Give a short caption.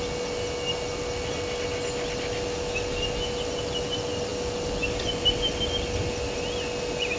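Bush ambience.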